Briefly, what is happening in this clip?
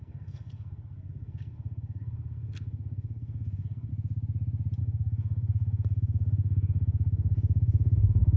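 An engine running steadily with a low hum.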